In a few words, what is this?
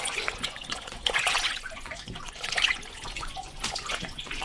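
water splashing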